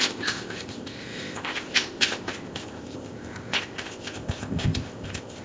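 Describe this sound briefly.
A deck of oracle cards being shuffled by hand: a run of irregular soft card slaps and clicks.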